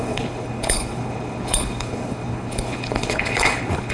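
A chef's knife cutting down through a brownie onto a plastic cutting board, giving a few sharp taps with a short metallic ring, the two clearest about a second apart. Near the end there is a small clatter.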